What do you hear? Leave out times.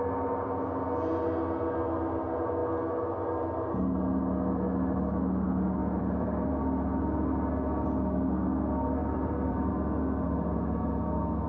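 Paiste gongs struck with a soft mallet, giving a sustained, shimmering wash of many overlapping ringing tones.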